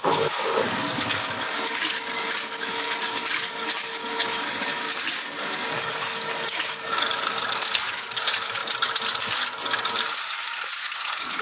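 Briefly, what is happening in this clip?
Forging-shop machinery running.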